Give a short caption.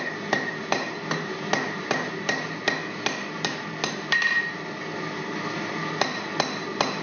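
Blacksmith's hand hammer striking hot steel on an anvil, with a steady hum underneath. A few single blows come first.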